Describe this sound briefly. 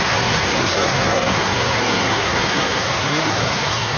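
O-gauge three-rail model trains rolling steadily along the track.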